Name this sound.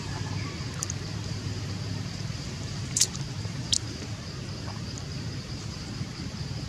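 motor vehicle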